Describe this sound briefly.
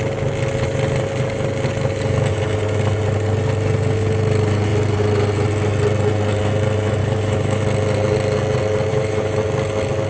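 A belt-driven meat grinder running steadily: a constant low motor hum with a steady higher whine, as its auger grinds sugar-coated candy balls and pushes them out through the plate.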